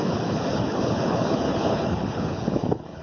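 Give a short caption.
Ocean surf breaking and washing up a sandy beach: a steady rushing of waves and foam, with wind buffeting the microphone.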